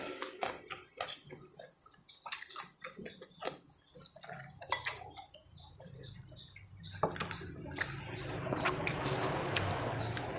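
Close-up eating sounds: wet chewing and scattered lip-smacking clicks, then a steadier soft squishing noise in the second half as fingers gather rice and instant noodles by hand.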